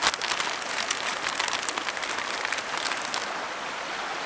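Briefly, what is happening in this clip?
Steady rush of river rapids running over rocks.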